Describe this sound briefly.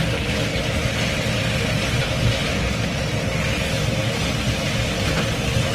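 Marinated pork and onions sizzling in a square frying pan.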